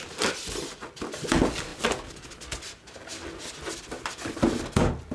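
Inflated latex balloons being handled and tied together, rubber rubbing against rubber in irregular rustles and squeaks.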